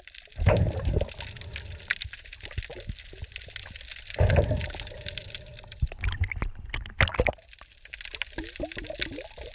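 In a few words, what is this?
water splashing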